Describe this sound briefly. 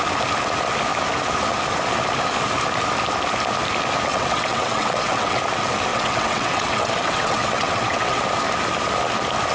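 Water boiling steadily over a burning gas flame, an even, unbroken bubbling with fine ticks all through.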